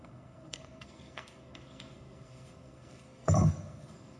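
A few faint light clicks, then a single loud thump about three seconds in, over a low steady kitchen hum.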